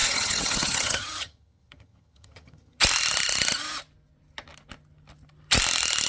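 Mac impact wrench zipping cylinder head bolts out of a flathead V8 block: three bursts of about a second each, the last starting just before the end, with light clicks between.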